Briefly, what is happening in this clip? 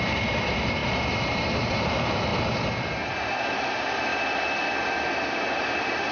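McDonnell Douglas DC-10 air tanker's jet engines running while taxiing: a steady high whine with several held tones over a deep rumble.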